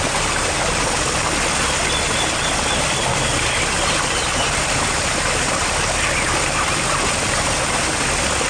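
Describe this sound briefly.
Steady, even rushing hiss of running water.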